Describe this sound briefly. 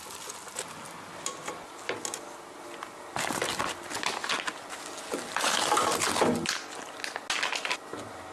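Cooking sounds from a hot pot of Korean army stew (budae-jjigae).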